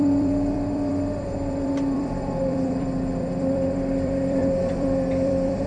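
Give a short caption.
Caterpillar 385C excavator's diesel engine and hydraulics working under load as the bucket digs into dirt, heard inside the cab.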